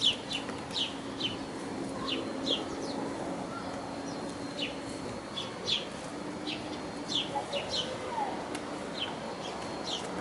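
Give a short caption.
Birds chirping.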